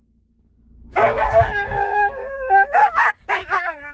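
A Siberian husky 'talking': after a brief hush it starts, about a second in, into a run of loud, drawn-out, wavering howl-like calls, worked up at the sight of a deer.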